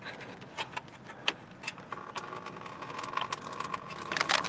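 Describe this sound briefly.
A plastic radiator drain petcock being twisted open by hand.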